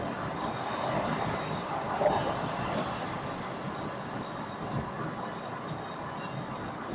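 Steady tyre and wind noise inside a car cruising at motorway speed, with one brief louder bump about two seconds in.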